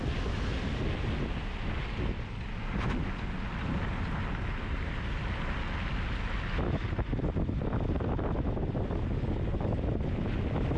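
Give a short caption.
Wind buffeting the microphone over the low sound of a vehicle running.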